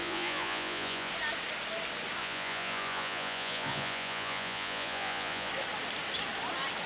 Torvet, Arendal, Norway - Water from fountain, deliveries being unloaded and children playing on the playground.
Recorded with Tascam DR-40 out of a 3rd floor office building pointing down to the square where you can hear children playing while water dances from the fountain | Andrew Smith
Agder, Norge, 2 September 2021